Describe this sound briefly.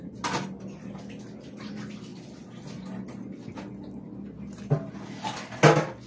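Eating sounds from a bowl of sotanghon glass-noodle soup: the noodles slurped into the mouth and chewed, with a few short, sharper slurps or clicks.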